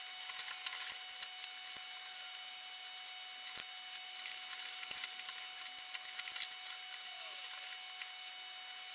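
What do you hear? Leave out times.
Scattered small clicks, taps and rustles of hands working wires and the plastic switch-handle housing of a Metabo KGS 254 M chop saw, pressing the cover shut, over a faint steady tone.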